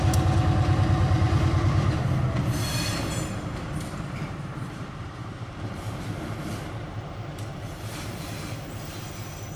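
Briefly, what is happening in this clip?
EMD SW9 switcher locomotive's diesel engine running as it moves along the track.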